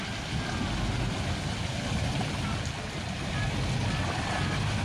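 Engine of a Toyota Land Cruiser Prado running at low revs under load as the SUV climbs out of a water crossing up a steep rock slope, a low steady rumble that swells a little near the end.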